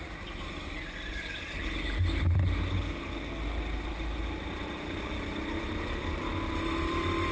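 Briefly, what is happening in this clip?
A Sodi rental go-kart being driven, heard from on board: a steady low rumble and drone that rises and falls with speed.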